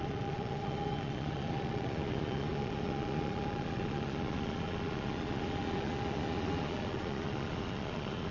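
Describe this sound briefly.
Kioti compact tractor's diesel engine running steadily with a constant pitched hum while the tractor works dirt back into a fence-post hole.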